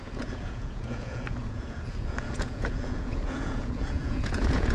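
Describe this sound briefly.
A mountain bike ridden along a dirt singletrack trail: tyres rolling over dirt and roots, with frequent knocks and rattles from the bike as it hits bumps.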